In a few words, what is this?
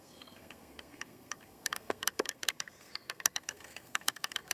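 camera handling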